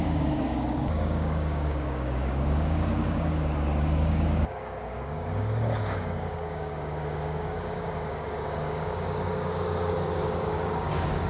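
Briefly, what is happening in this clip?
Supercharged 6.2-litre HEMI V8 of a Ram 1500 TRX running at low speed as the truck crawls over rocks.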